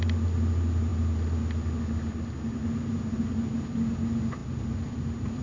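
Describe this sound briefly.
Car driving, heard from inside the cabin.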